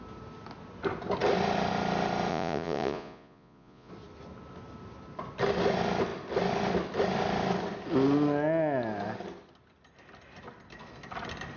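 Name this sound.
sewing machine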